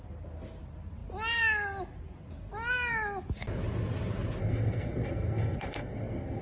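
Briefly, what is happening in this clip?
Domestic cat meowing.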